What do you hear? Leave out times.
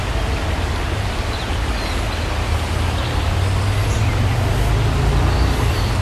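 Outdoor background noise: a steady low rumble under a faint hiss, with a few faint high chirps scattered through it.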